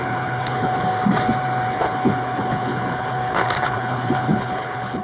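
A steam iron being handled and moved over cotton fabric on an ironing board: faint rubs and light knocks, with a couple of sharper clicks about three and a half seconds in, over a steady low hum.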